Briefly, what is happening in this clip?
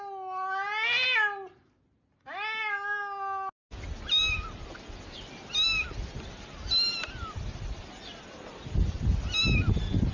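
A white-and-grey cat meowing over and over as a hand pats its head.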